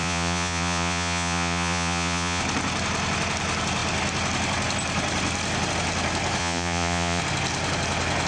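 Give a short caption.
Small crawler dozer's engine running steadily under load as its blade pushes a wooden outhouse over.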